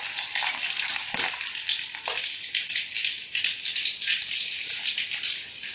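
An egg frying in hot oil in a wok, sizzling and crackling steadily, with a couple of knocks of the metal spatula against the pan as the egg is lifted from the oil. The sizzling eases a little near the end.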